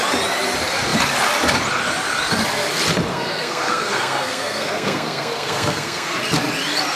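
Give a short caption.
Several 1/10-scale 4WD electric RC buggies racing, their motors whining up and down in pitch as they accelerate and brake.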